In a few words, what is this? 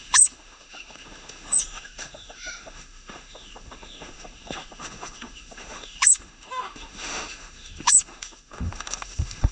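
otter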